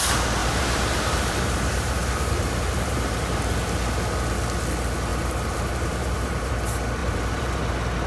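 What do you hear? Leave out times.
Heavy construction machinery engine running steadily.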